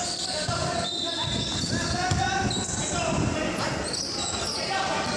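Indoor basketball game in an echoing gym: sneakers squeaking on the hardwood court, the ball bouncing, and players and spectators shouting.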